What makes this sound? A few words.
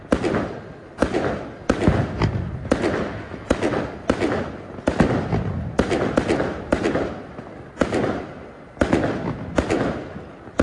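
fireworks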